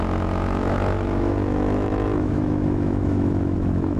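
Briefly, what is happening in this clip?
The single-cylinder engine of a third-generation KTM 390 Duke running under way, its revs rising and falling over and over through the gears.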